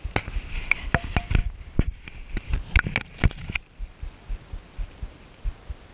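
Handling noise while a caught rainbow trout is held up over a wooden dock: a quick run of about ten sharp clicks and knocks over roughly three seconds, then only faint low thumps.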